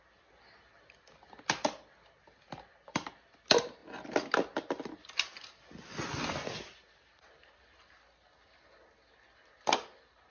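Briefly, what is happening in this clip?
Reacher-grabber tool clamping small plastic toy trash bins, lifting them and tipping them out into a plastic wastebasket: an irregular run of sharp plastic clacks and thunks, with short rattles of the contents sliding out, separated by pauses.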